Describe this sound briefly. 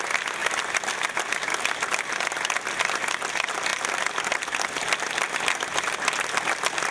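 A crowd applauding steadily, with hands clapping close by.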